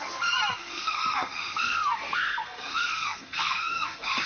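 Several chimpanzees screaming together in the excitement of a colobus monkey kill: a run of overlapping shrieks that rise and fall, about two or three a second.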